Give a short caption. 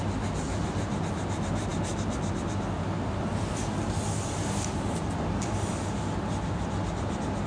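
Colouring in on paper: a brown colouring pen rubbed rapidly back and forth over a sheet on a clipboard, a continuous scratchy rubbing, over a steady low hum.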